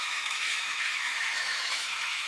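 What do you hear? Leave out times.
Electric jigsaw running and cutting through a wooden panel: a steady motor whine whose pitch wavers slightly as the blade works through the wood.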